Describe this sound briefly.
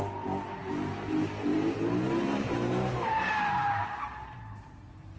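BMW E92 M3's V8 revving hard while drifting, its note rising and falling in quick steps.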